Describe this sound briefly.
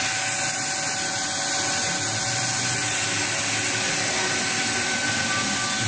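Doosan Puma 700XLY CNC lathe running with coolant spraying inside its enclosure: a steady hiss with a steady whine on top.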